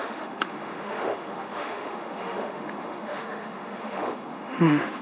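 Steady outdoor background hiss, such as breeze, with one sharp click about half a second in; a man murmurs a short 'hmm' near the end.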